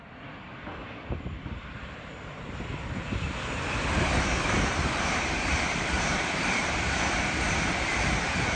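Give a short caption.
Passenger train passing through at speed.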